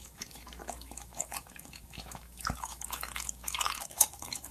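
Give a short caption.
Close-miked chewing of a grilled kirimochi (Japanese rice cake): wet, sticky mouth sounds with many sharp smacks and clicks.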